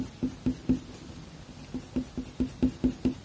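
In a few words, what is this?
colour pencil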